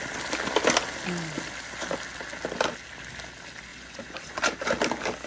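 Water at a rolling boil bubbling in a glass pot, with splashes and light metal clinks as fresh ravioli are dropped in and stirred with a slotted spoon.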